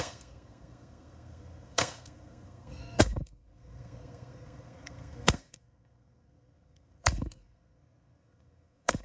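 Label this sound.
air pistol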